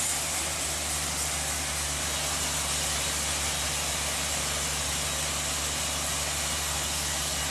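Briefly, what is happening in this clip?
Band sawmill machinery running with a steady low hum between cuts; the hum eases off for a while and comes back strong.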